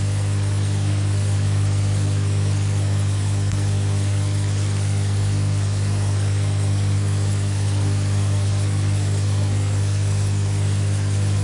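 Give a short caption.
Steady electrical hum with hiss on an empty sound track: the film was shot without sound, so only the noise of the transfer's audio chain is heard.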